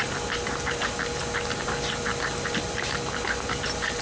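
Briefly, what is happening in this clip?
Kitten suckling milk from a nursing bottle.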